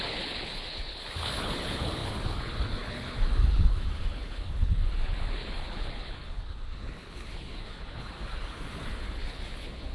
午沙港, Beigan Township - Sound of the waves
Small port, Sound of the waves, At the beach